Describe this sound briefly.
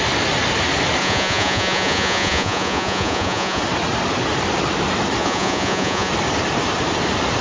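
Fast mountain river rapids rushing over boulders: a loud, steady wash of white water.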